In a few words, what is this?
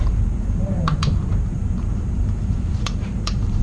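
hum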